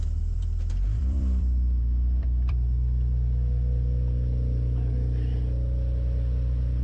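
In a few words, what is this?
car engine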